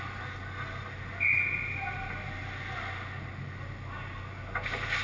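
Ice hockey rink ambience with a steady low hum and distant skating and voices from play at the far end. One short high call about one and a half seconds in is the loudest sound, and a few sharp stick and puck clacks follow about four and a half seconds in.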